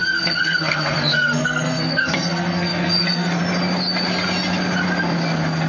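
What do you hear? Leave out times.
Caterpillar D6 crawler bulldozer working under load, its diesel engine running steadily as it pushes its blade through hard sandstone.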